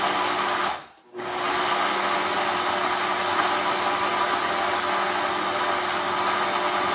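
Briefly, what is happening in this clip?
Countertop blender grinding chunks of fresh coconut meat into grated coconut. It is switched on and off in a run of short bursts.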